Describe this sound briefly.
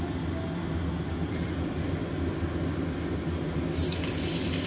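Large peeled shrimp frying in hot oil in a small nonstick pan.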